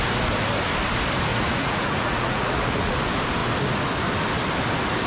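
Yudaki waterfall's water rushing down its rock face, a loud steady wash of noise.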